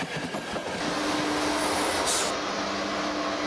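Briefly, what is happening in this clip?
Passenger coaches of an express train passing close at speed, a steady rumble with the clatter of wheels over rail joints.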